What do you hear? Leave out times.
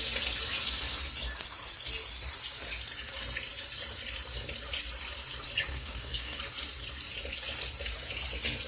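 Tap water running steadily into a stainless steel kitchen sink, splashing and hissing.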